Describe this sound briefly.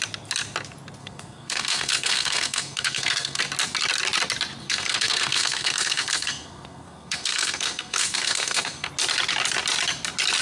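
A pair of deer rattling antlers being clashed and ground together by hand.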